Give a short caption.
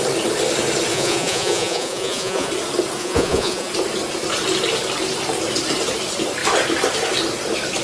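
Kitchen mixer tap running steadily into a plastic bucket in a stainless-steel sink, filling it with about 4 or 5 litres of warm water.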